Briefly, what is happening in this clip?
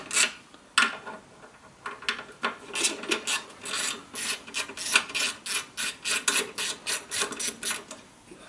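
Socket ratchet clicking as the rocker cover bolts on a Honda GX engine are undone, in quick runs of clicks with short pauses between.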